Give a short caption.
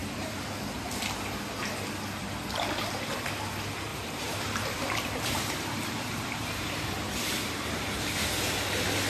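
Water sound: a steady, even rush with a faint low hum underneath and a few brief clicks.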